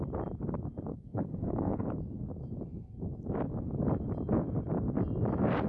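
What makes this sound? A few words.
wind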